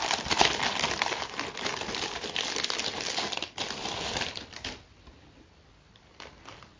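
Clear polythene wrapper crinkling as a boxed hard-drive enclosure is slid out of it, for about five seconds. After that come a few light handling clicks.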